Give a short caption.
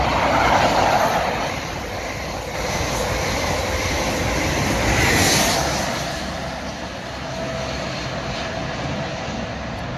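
Intercity 125 High Speed Train, its Class 43 diesel power cars and coaches passing through at speed.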